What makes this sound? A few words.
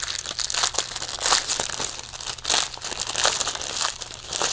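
plastic packaging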